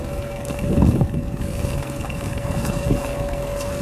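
1985 Kubota KH35 mini excavator's engine idling steadily, with a constant high whine over the low running. Wind buffets the microphone about a second in.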